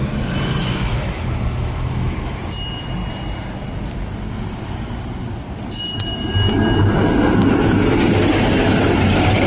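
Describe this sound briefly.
Trams running past on the street track, among them a Konstal 105Na pair, in two loud passes.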